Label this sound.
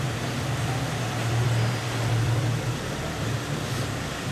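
motor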